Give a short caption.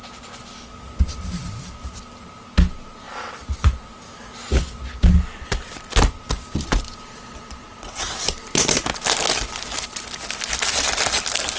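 Trading-card boxes being torn open and handled: sharp knocks of boxes being set down and two longer spells of crinkling and tearing as the wrapped card packs are pulled out and spilled onto the table.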